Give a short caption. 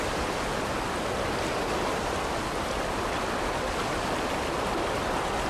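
River water rushing steadily around a whitewater raft, an even hiss that swells briefly now and then.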